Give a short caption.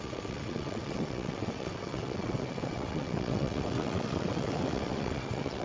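Motorcycle engine running steadily while riding.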